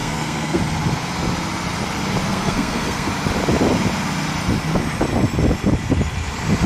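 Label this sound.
truck engine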